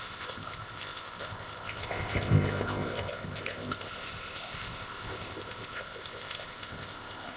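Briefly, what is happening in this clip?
Scuba diver breathing underwater through a regulator: a hiss on each inhale.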